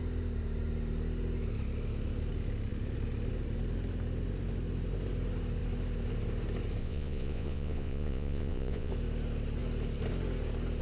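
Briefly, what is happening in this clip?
Twin-cylinder adventure motorcycle engine running steadily while riding, with small changes in pitch as the throttle varies.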